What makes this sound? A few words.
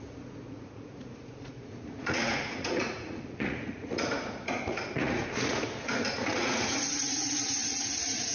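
faucet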